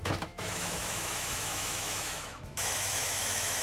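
Electric blender with its motor head on top of the jug, blending cooked tomatillos, water and coriander into salsa verde. There is a click at the start, then the motor runs steadily for about two seconds, stops briefly near the three-second mark, and runs again in a second pulse.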